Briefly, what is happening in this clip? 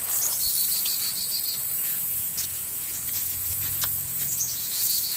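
Insects droning steadily in a high, even pitch.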